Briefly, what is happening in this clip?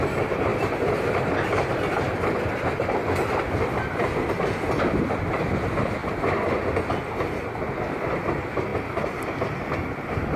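Covered hopper cars of a freight train rolling across a wooden trestle bridge.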